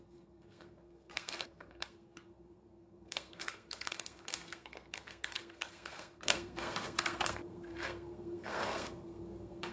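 A small single-use skincare sachet is torn open and handled, its wrapper crinkling and rustling in the fingers in short irregular bursts. The bursts start sparse and grow busier and louder in the second half, over a steady faint hum.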